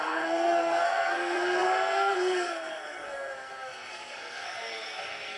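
Racing motorcycle engine from an onboard lap video, played through a laptop speaker. The engine note climbs for about two and a half seconds, falls away sharply about two and a half seconds in as the bike slows for a corner, then runs lower and quieter.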